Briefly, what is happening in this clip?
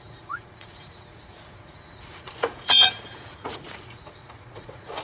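Metal parts and tools being handled on a riding lawn mower during a hands-on repair.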